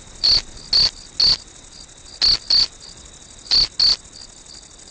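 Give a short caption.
Insects chirping.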